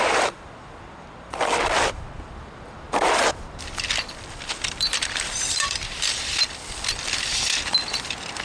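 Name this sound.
footsteps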